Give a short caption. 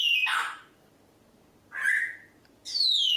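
Congo African grey parrot whistling a string of short separate calls with brief pauses between them.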